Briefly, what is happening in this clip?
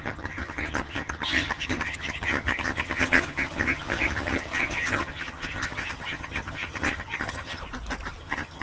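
Ducks quacking, many short calls overlapping in a steady stream.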